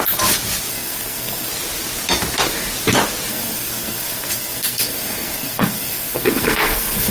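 Scattered sharp clicks and light knocks from a desktop computer's case and cables being handled as its power cord is unplugged from the back, about a dozen in all with a cluster near the end.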